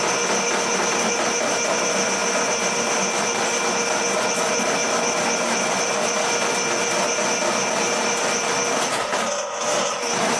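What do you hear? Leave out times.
Ridgid K50 sectional drain machine running, its electric motor spinning the cable in the drain line with a steady whine and rattle.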